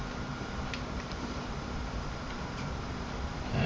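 Steady room tone with a low electrical hum from the microphone, broken by a few faint clicks about a second in.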